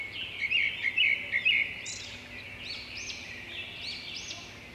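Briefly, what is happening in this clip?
Several small birds chirping and twittering in quick, busy runs over a faint steady background hum.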